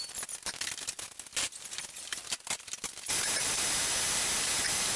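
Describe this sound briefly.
Hand work breaking down truck tires: tire irons and tools clinking and knocking irregularly against the tires and aluminum rims.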